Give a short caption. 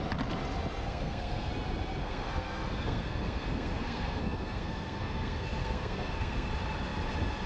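Electric go-kart's motor whining, its pitch rising and falling as the kart speeds up and slows, over a steady rumble of wind and tyre noise, with a few short high squeals.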